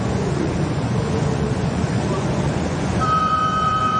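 Steady background rush, then about three seconds in a contest horn starts with one steady, held tone, signalling the end of the heat.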